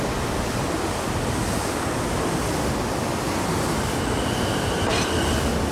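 JR E233-series electric train rolling slowly past at low speed, a steady rumble with two sharp clacks about a second apart near the end.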